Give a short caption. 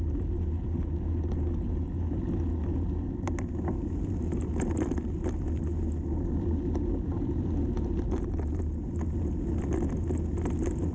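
Loud, steady rumble of wind buffeting the camera's microphone while a mountain bike rolls over a dirt and gravel track, mixed with tyre noise and scattered clicks and rattles from the bike.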